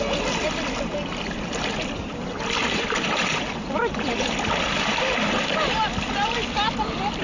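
Shallow river water splashing as a wading person sweeps her hands through it, loudest about two and a half to three and a half seconds in, over indistinct distant voices.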